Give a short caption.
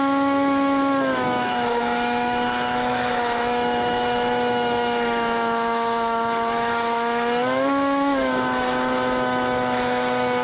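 RC plane's motor and propeller, heard from an onboard camera.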